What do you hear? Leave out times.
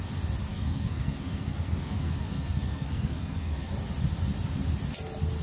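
Steady low roar of a fuel-fired smelting furnace's burner running.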